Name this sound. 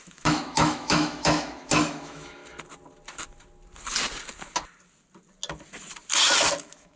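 cordless drill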